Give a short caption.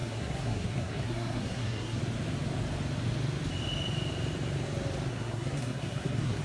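Steady low background rumble.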